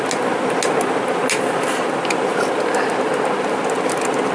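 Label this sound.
screwdriver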